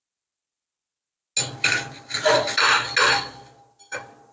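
Stainless steel mesh strainer knocking and scraping against a ceramic plate as crisp fried chicken strips are tipped out onto it: a cluster of clattering knocks over about two seconds, then one light knock.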